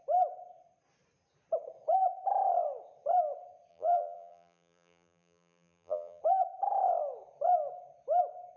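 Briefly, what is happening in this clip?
Spotted dove cooing.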